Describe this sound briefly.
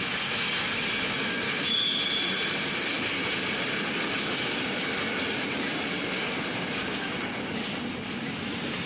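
Freight wagons of an intermodal container train rolling past, a steady rumble of wheels on rail.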